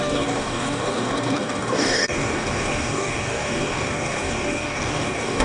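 Ryobi drill press running steadily, its glass drill bit grinding a hole into a glass plate. A brief high squeal comes about two seconds in, and a click just before the end.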